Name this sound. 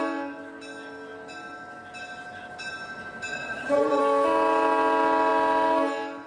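train horn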